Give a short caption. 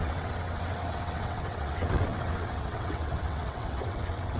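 Autocar ACX garbage truck with a Labrie Automizer side-loading arm running at the curb while its automated arm handles a trash cart.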